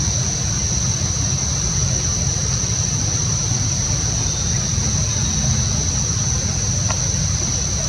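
A steady, unbroken high-pitched insect drone from a chorus of insects, holding one pitch throughout, over a faint low rumble.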